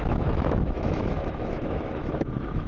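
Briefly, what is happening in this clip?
Motorcycle running at highway speed, its engine buried under heavy wind rushing over the microphone. A thin steady whine comes and goes above the noise.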